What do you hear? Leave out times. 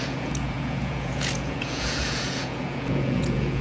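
Chewing and mouth sounds from eating a White Castle slider, with scattered soft clicks and two brief hissy rustles, over a steady low hum.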